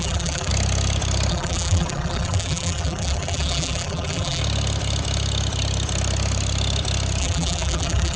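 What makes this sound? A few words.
tractor engine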